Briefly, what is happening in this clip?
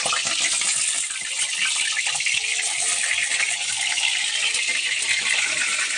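Pieces of fish sizzling as they deep-fry in hot oil in an aluminium kadhai: a dense, steady hiss full of crackling pops as the oil spatters.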